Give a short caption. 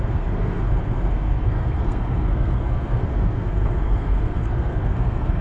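Steady road and engine noise heard inside the cabin of a moving Maruti Suzuki Baleno, mostly a low rumble.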